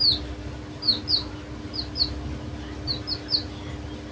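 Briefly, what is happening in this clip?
Young domestic chicks peeping.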